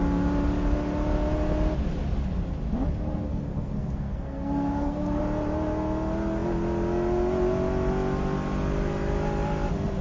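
Stock LS3 V8 of a Corvette Grand Sport under hard acceleration, heard from inside the cabin, its note rising with the revs. About two seconds in the engine drops off as the car slows for a corner, with a brief rev near three seconds. It then pulls up steadily in pitch for about five seconds before lifting off near the end.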